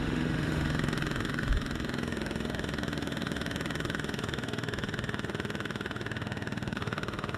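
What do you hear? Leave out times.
Kubota RT120 power tiller's single-cylinder diesel engine running steadily while hauling a loaded trailer.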